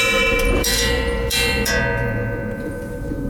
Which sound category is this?
Sound effects > Objects / House appliances